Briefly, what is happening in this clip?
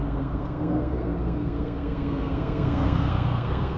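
Car engines passing on a city street: one engine note holds steady.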